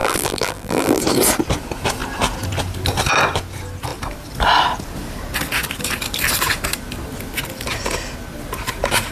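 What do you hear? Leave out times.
Close-up eating sounds: a person slurps and sips broth from a bowl of rice noodle soup.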